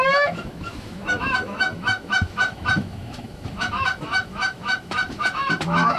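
Canada geese honking, a quick run of short honks, several a second.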